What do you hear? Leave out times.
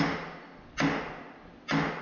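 Sledgehammer blows on a wooden 2x4 held against a tractor's exhaust manifold, knocking the force-fit manifold loose.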